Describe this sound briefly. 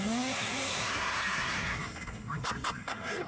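BMW 325's straight-six engine revving hard, its pitch climbing, while the rear tyres spin and squeal against the tarmac in a burnout.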